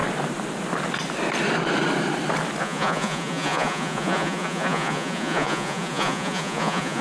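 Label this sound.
footsteps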